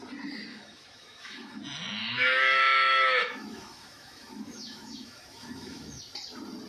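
A cow mooing once, a single call of about a second and a half starting around one and a half seconds in, rising in pitch at the start and then held. Under it, faint rhythmic hissing squirts of milk from hand milking strike a steel pail.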